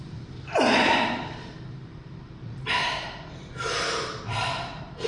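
A man breathing hard from the exertion of a heavy high-rep squat set. There is one loud gasping breath about half a second in, then four shorter, quicker breaths.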